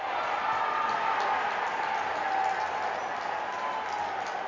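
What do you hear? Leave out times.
Football stadium crowd noise from match highlights.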